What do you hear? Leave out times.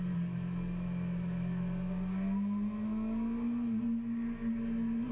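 Sport bike's inline-four engine heard from onboard at track speed, running steadily under load with wind rushing past.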